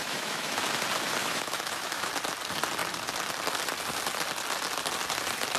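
Steady rain falling, with many separate drop hits heard through the hiss.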